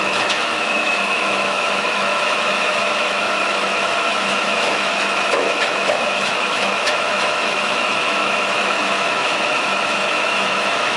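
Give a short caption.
ZSF30 concrete reclaimer plant machinery running: electric motors and drives giving a steady hum with a high whine on top, broken by a few faint clicks.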